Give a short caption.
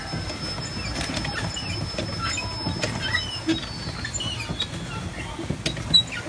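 Small boat moving on still water: a low steady rumble with frequent small clicks and light patter of water, and short high chirps throughout.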